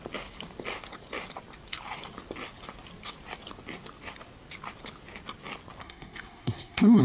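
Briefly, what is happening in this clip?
Close-up eating sounds from a bowl of bakso noodle soup: soft chewing and mouth sounds with scattered small clicks of utensils.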